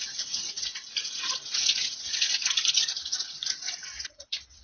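Samosas deep-frying in hot oil in a kadhai: the crackling sizzle of bubbling oil, which cuts off abruptly about four seconds in, leaving only a few faint clicks.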